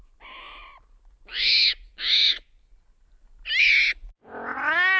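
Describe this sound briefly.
A cat meowing over and over, a string of drawn-out meows that rise and fall in pitch.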